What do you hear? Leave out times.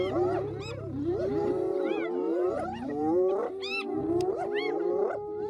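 A pack of spotted hyenas calling all at once: many overlapping high giggles, squeals and rising whoops, with a low growl beneath them.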